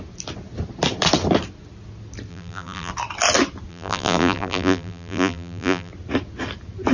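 Someone biting and chewing Pizza Potato potato chips: a run of irregular crisp crunches, the loudest about three and a half seconds in.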